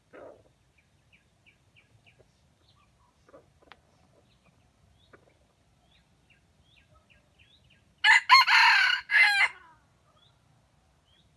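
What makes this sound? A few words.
rooster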